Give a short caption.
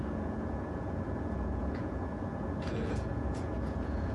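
Handling noise.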